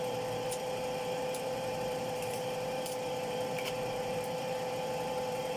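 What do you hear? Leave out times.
A steady mechanical hum holding two even tones, with a few faint short clicks here and there.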